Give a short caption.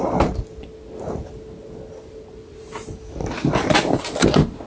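A few sharp clicks and knocks with some rustling, from a phone camera being picked up and repositioned over the desk.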